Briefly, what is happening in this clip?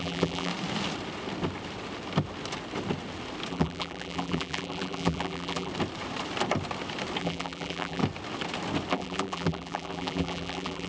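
Rain falling on a car's windshield and roof, heard from inside the car, with many single drops striking sharply and irregularly.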